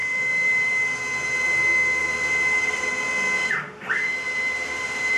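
Homemade CNC router's stepper motors whining, a steady high-pitched tone while the gantry traverses rapidly at about 300 inches per minute. About four seconds in the whine falls in pitch, stops briefly and climbs back up as the axis slows, reverses and speeds up again.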